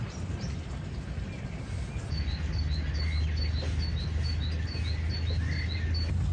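A songbird sings a run of about a dozen short, high, repeated chirps, about three a second, with a few lower chirps between, over a steady low outdoor rumble. A single sharp knock comes near the end.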